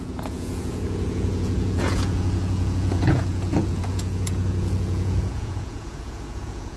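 The 3.6-litre V6 of a 2021 Jeep Grand Cherokee idling, a steady low hum that drops off about five and a half seconds in. A few handling knocks and a door clunk come about one and a half to three and a half seconds in.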